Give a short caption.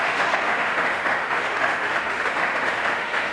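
Audience applauding, a dense patter of many hands clapping.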